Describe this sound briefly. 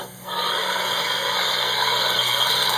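Bruno electric crane motor whining as it hoists a wheelchair: two short bursts.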